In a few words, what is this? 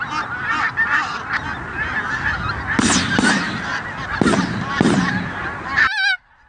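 goose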